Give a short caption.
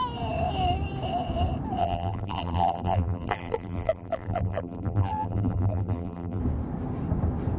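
A toddler's voice making long, held squealing calls with a growly, death-metal-like edge, several of them.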